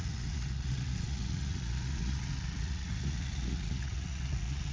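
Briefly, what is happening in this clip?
Motor scooter engine running steadily at low speed, with a continuous low rumble.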